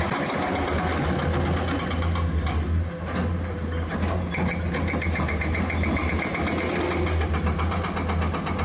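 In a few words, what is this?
excavator engine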